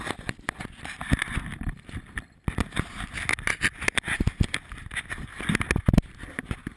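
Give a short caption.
Handling noise from an action camera being taken off its mount and turned over by hand: loud, irregular rubbing and knocking on the camera's housing.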